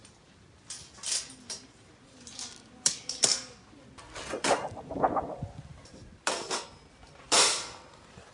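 Thin stainless steel parts of a take-apart fire pit clinking and scraping as they are lifted out and unpinned by gloved hands: a string of separate sharp clicks and metallic rattles.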